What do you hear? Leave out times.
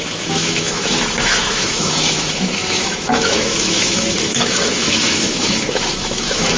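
Thick acar sauce with cucumber and dried squid sizzling gently in a stone-coated wok while a wooden spatula stirs it, with a few sharp taps and scrapes of the spatula against the pan.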